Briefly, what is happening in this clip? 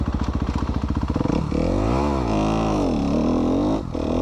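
Kawasaki KX250F motocross bike's four-stroke single-cylinder engine being ridden hard around a dirt track. It revs up and falls back over and over as the rider accelerates and backs off.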